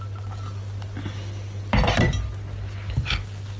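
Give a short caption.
A metal spoon clinking and knocking against a glass mixing bowl as cheese-bread batter is stirred: a quiet stretch.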